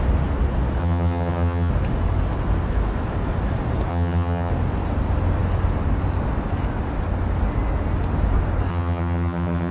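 Steady low engine rumble under a constant outdoor hiss, with no distinct events.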